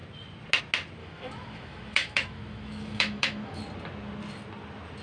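Sharp metallic clinks of a hand tool striking a dismantled car alternator, several coming in quick pairs, over a low steady hum.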